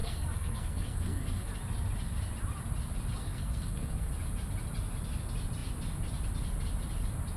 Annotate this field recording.
in the Park, Bird calls, Frogs chirping, Traffic noise